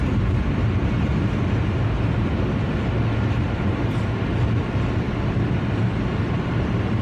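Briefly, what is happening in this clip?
Subway train running, heard from inside the car.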